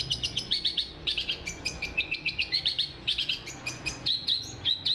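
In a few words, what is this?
shrike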